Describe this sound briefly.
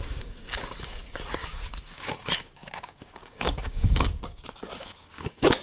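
Hands unpacking a cardboard perfume box: irregular clicks, scrapes and crinkles of the packaging, with a couple of dull bumps as it is handled.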